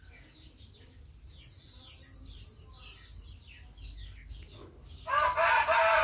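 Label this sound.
rooster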